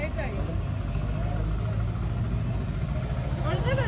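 Vehicle engine idling close by with a steady low throb. A woman's voice talks briefly at the start and again near the end.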